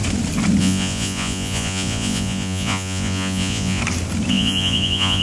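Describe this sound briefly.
Tennessee Walking Horse's hoofbeats on sand arena footing as it moves at its gait under a rider.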